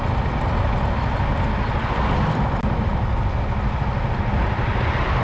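A motorcycle riding at speed, heard from a camera mounted low on the bike: a steady rush of wind buffeting the microphone, mixed with road and engine noise.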